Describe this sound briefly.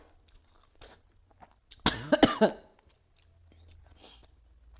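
A person slurping a mouthful of rice noodles and chewing, with small wet mouth clicks.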